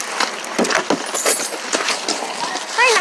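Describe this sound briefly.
Footsteps crunching and rustling through dry leaf litter.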